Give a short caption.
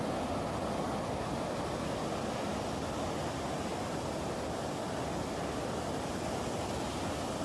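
Atlantic Ocean surf breaking on a sandy beach. It makes a steady, continuous wash, with no single wave crash standing out.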